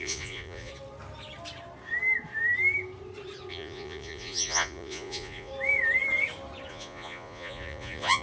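Jenday conure whistling: a pair of short wavy whistles, a quick sweeping chirp about four and a half seconds in, another wavy whistle, and a second quick chirp near the end.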